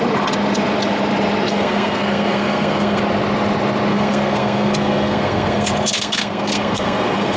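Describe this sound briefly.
Scattered clicks and clatters of hand tools and plastic door-trim parts being handled.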